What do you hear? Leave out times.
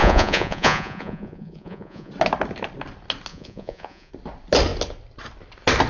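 Hard plastic toys and candy balls being crushed under a rolling car tyre.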